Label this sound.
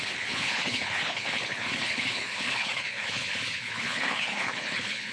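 train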